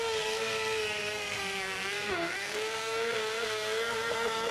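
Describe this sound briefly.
A 750cc-class mini pulling tractor's engine running at full throttle under load as it pulls a weight-transfer sled.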